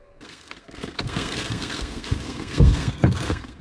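Rustling and handling noises inside a parked car's cabin as people settle into the front seats, with one heavy thump nearly three seconds in and a few lighter knocks after it.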